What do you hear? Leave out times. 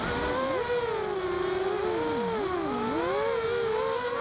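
Walkera Rodeo quadcopter's electric motors and propellers whining.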